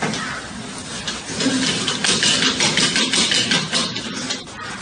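A cut-out lattice spinner sculpture on a wall, set turning by hand, spinning with a soft whir. From about two seconds in come many light, irregular clicks and rustles.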